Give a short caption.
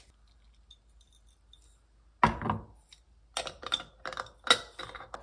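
Kitchen handling sounds at a counter: a sharp click.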